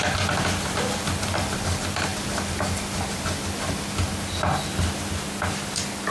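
Light, irregular clicks and taps of a small screwdriver and screws against a laptop's hard drive bay and plastic case as the drive's screws are put back in. One sharper click comes about four and a half seconds in.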